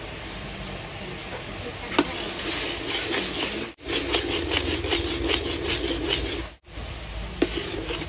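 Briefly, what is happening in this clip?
Metal tongs scraping and stirring in a metal wok of boiling sugar syrup over a steady bubbling hiss.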